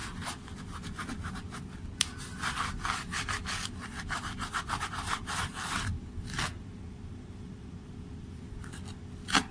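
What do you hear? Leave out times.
Microfiber cloth wiping a white ASICS sneaker by hand.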